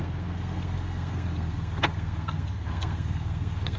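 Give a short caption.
Toyota FJ Cruiser's V6 engine revving under load as it climbs a steep, rutted dirt track.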